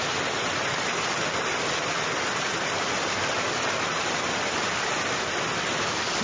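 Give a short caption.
Fast-flowing floodwater rushing and churning through a swollen stream, a steady, unbroken rushing noise.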